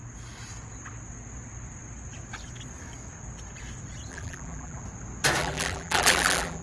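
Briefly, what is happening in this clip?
Sharp clatters of scrap copper pipe being handled.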